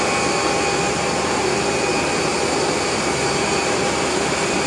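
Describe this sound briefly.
Airliner jet engines running steadily: an even rushing noise with a constant whine on top.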